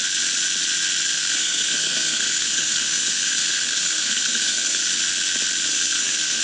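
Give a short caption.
Paramotor engine and propeller running steadily in flight, with a high steady whine over the engine noise.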